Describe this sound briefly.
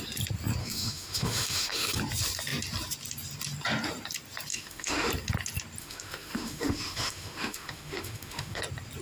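Soft, irregular mouth sounds of a mother cat licking and chewing over her newborn kittens.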